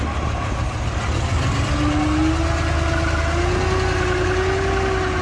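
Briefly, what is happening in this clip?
Diesel engines of heavy earthmoving machines (bulldozers and dump trucks) running with a steady low rumble.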